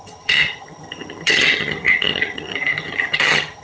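A marble rolling and dropping through a wooden marble-run block with three round bowls, clattering on the wood. Three sharp knocks, about half a second, a second and a half and three and a half seconds in, with quick rolling clicks between the last two.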